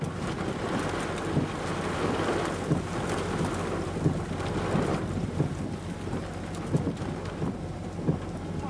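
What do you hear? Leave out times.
Rain and wind from a tornadic supercell beating on a vehicle: a steady rush of rain with scattered drops striking the glass, over a steady low hum.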